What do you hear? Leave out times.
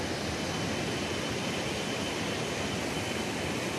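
Steady rushing noise of a swollen river in spate, with no breaks or changes.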